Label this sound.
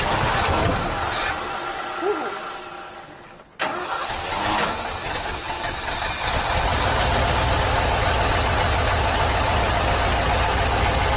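truck engine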